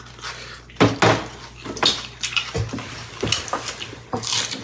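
Mealtime sounds of eating by hand: chewing and crunching of raw vegetables, with several short clicks and knocks of dishes on the table, the loudest a little over a second in.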